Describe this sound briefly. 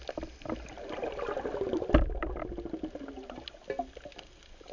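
Underwater sound through an action camera's waterproof housing while freediving: water moving and bubbling, with a few slow falling whooshes and several dull knocks and thumps.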